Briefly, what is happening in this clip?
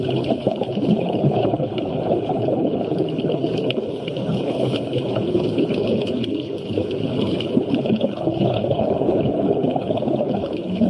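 Steady muffled rush of water recorded underwater on a scuba dive.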